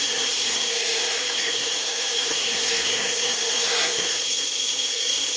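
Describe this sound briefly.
Ridgid 18V cordless 9-gallon NXT wet/dry shop vac running steadily, a constant motor whine with a fixed pitch, with a few light clicks.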